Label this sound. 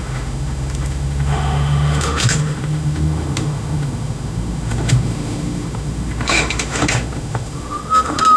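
whistling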